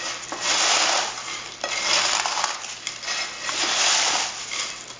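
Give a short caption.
Dry biscuits being crushed and broken up by gloved hands in a glass bowl: irregular bursts of crunching and crackling, with short quieter pauses between handfuls.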